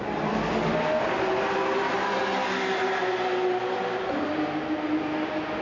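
Porsche Carrera Cup race cars running on the circuit, their engines heard across the track as several steady engine notes over a general rumble. The main note drops to a lower pitch about three and a half seconds in.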